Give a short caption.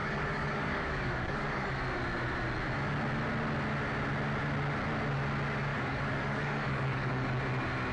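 JJRC H12C quadcopter's four motors and propellers whirring steadily, close and loud as heard by its own onboard camera microphone, over a rushing hiss.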